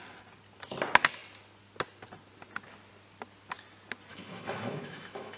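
Handling sounds of a hobby knife trimming soft paper-pulp putty off a diorama base: scattered sharp clicks and knocks, the loudest about half a second in, as knife and base are set down and picked up on a cutting mat, with a short scraping rustle about four and a half seconds in.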